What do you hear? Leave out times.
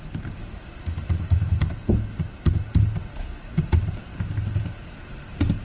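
Typing on a computer keyboard.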